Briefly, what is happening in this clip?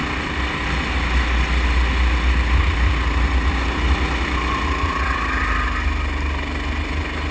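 Sodi go-kart's small engine running steadily as the kart is driven around the track, with heavy wind rumble on the on-board microphone.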